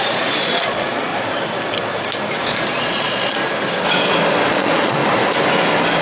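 Car assembly plant floor noise: a steady mechanical hum with a few sharp clicks and knocks, growing louder a little past halfway.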